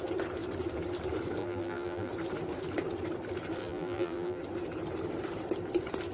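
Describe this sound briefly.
Red lentils (masoor dal) cooking in a steel pot on an induction cooktop, heard as a steady hum and bubbling.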